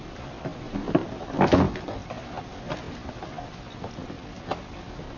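A cardboard box being handled and laid down on a table: scattered knocks and scrapes, the loudest a thump about one and a half seconds in.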